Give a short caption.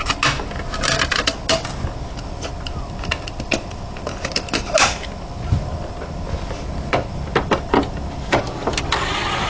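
Plastic clicks and snaps of a slim CD case being handled and opened and a CD-R pried out of it.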